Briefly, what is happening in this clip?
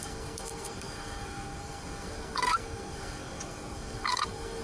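Four short bird calls.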